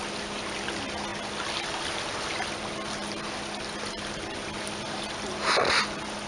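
Shallow sea water trickling softly and steadily along the shore, over a faint steady hum. About five and a half seconds in, a brief loud burst of noise.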